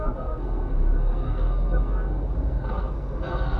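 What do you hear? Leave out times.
Inside a moving car.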